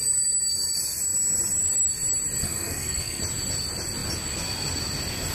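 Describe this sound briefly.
Freight train hopper cars rolling past on the rails with a steady rumble, their wheels giving a continuous high-pitched squeal.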